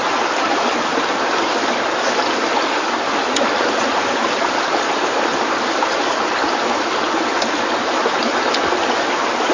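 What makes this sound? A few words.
running water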